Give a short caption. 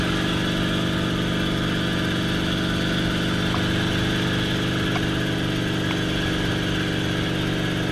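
Small helicopter in cruising flight, heard from inside the cockpit: the steady hum of the engine, transmission and main rotor with many layered tones, holding an even level.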